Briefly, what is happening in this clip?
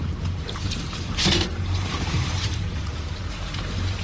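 Small fishing boat's engine running steadily with a low hum, over water and wind noise.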